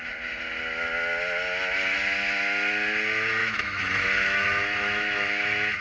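Kohler-powered prototype race car's engine heard from the cockpit, revving up under hard acceleration in first gear. Its pitch drops at an upshift to second about three and a half seconds in, climbs again, then falls off near the end. A steady wind hiss runs under it.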